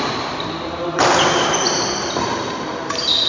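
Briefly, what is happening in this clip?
A badminton rally.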